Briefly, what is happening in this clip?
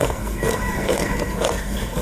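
Close-miked eating: irregular crunching and chewing of green-papaya som tam with raw rice-field crabs and fresh vegetables.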